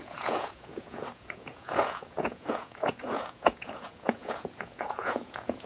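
Close-up crunching and chewing of an Oreo whipped-cream crepe: a bite at the start, then a steady run of short crisp crunches as it is chewed.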